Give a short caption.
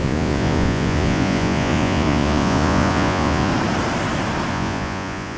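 Surf washing and breaking on a sandy beach, with wind buffeting the microphone.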